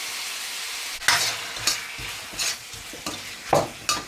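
Peppers and onions sizzling steadily in a hot oiled wok with oyster sauce just added, broken by a few sharp metal knocks, the loudest about a second in and near the end.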